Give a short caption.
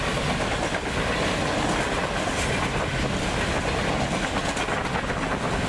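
Pakistan Railways express passenger coaches passing close by at speed: loud, continuous noise of steel wheels running on the rails.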